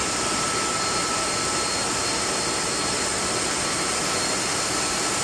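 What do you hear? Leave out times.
Refrigeration compressor machinery running steadily: a continuous loud mechanical roar and hiss with thin, steady high whines, unchanging throughout.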